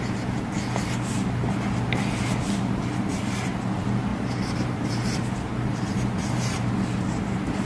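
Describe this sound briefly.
Felt-tip marker writing on paper, faint and in short strokes, as small circles and letters are drawn, over a low steady hum.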